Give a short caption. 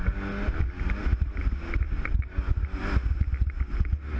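MX2-class motocross bike engine revving hard and dropping off again and again as the rider accelerates, shifts and brakes around the dirt track.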